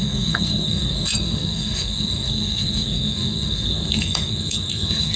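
A cricket trilling steadily on one high note over a low, even background hum, with a few light clicks, the clearest about a second in.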